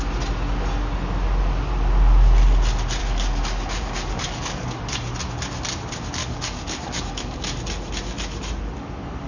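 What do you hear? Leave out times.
A lemon being grated on a flat metal hand grater: quick scraping strokes in runs, with short pauses between them.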